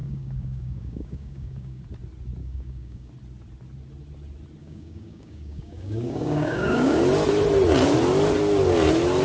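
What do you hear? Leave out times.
Dodge Charger Hellcat's supercharged V8 revving hard during a burnout.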